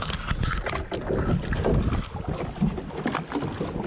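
Wind buffeting the microphone on a small open fishing boat at sea, with irregular knocks and bumps throughout.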